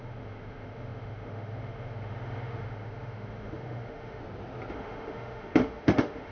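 Tools being handled on a plastic workbench top: three sharp clacks close together about five and a half seconds in, the loudest sounds, over a low steady hum that fades out around the middle.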